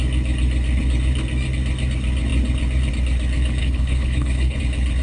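V8 engine of a mud-racing Jeep running steadily without revving, heard from inside the cabin.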